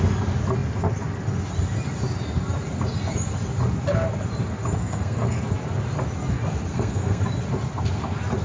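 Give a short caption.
Escalator running: a steady low rumble of the moving steps and step chain, with a dense, continuous rattle of small clicks. The escalator has a broken handrail chain.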